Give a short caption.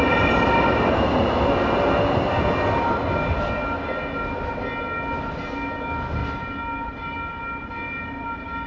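Railroad crossing bell ringing steadily while a light rail train runs through the crossing.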